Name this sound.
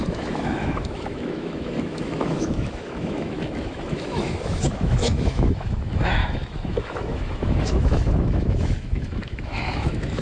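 wind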